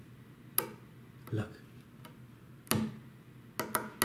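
A thumbnail picking at loose paint on the edge of a graphite tennis racquet frame, making about four sharp clicks: one near the start, one about three seconds in and a quick pair near the end. The red paint is flaking off because it is not adhering to the smooth white layer beneath.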